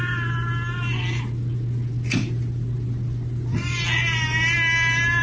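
A cat giving two long, drawn-out meows, one at the start and another about four seconds in, with a short tap between them.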